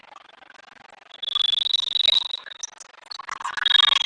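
Volleyball referee's whistle: a long trilled blast starts about one and a half seconds in, and another begins near the end.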